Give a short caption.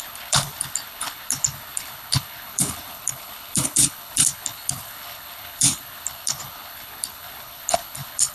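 Computer keyboard typing, with irregular key clicks and a few mouse clicks.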